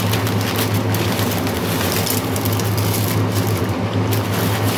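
Chicken stew in tomato sauce simmering in a pot, bubbling and popping in quick irregular crackles over a steady low hum.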